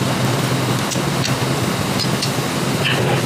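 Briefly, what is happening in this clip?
Sharp metallic clicks and clinks of a wrench working the nuts that hold a rear axle shaft's retainer to the axle housing flange, scattered irregularly.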